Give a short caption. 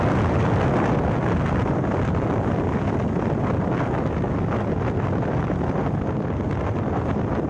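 Wind buffeting the microphone of a Yamaha Fascino scooter on the move, over a steady rush of engine and road noise.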